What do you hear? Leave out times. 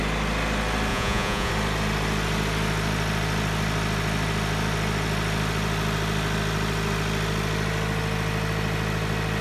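John Deere 410 backhoe's engine idling steadily, run to charge the battery and loosen up after sitting unused.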